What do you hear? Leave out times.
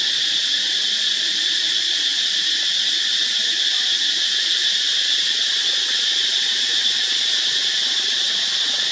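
Steady high-pitched drone of forest insects, unbroken throughout.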